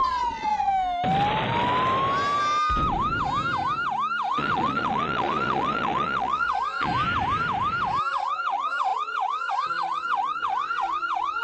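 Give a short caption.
Siren sounding a slow wail that rises, falls and rises again.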